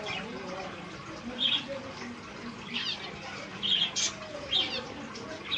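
Domestic canary giving five short, high chirps, spaced about a second apart, with one sharp tap about four seconds in.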